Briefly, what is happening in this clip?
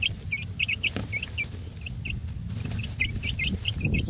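A group of 18-day-old Red Sussex chicks cheeping: short, high, falling peeps in quick runs.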